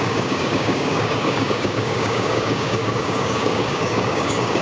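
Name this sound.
train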